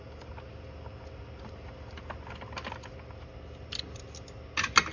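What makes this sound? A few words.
hand tools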